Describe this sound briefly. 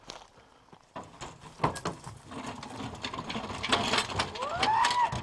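Footsteps crackling through brush and dry leaves.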